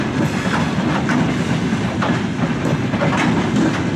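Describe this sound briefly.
Freight train of open gondola wagons rolling past: a steady rumble with wheels clattering over rail joints and a few faint wheel squeals.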